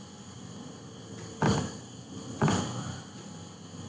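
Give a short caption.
Computer mouse clicking: three sharp clicks against a quiet room.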